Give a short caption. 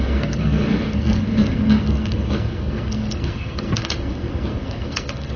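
Small plastic building bricks and minifigure parts clicking and clattering as they are handled and sorted on a wooden table: a scattering of separate sharp clicks.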